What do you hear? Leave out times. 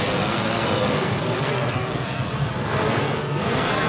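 Engines of several compact demolition-derby cars running hard with a steady low drone, revving up and down in pitch a few times.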